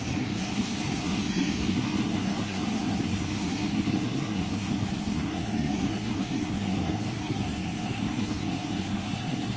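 Steady low drone of an engine running, with a hiss above it.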